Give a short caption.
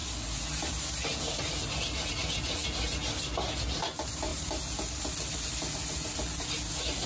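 Metal ladle scraping, stirring and clinking against a carbon-steel wok as rice is stir-fried, with the food sizzling. Irregular sharp clinks come over a steady low rush throughout.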